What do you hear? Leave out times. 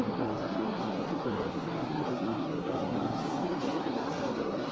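Steady rushing background noise with no speech.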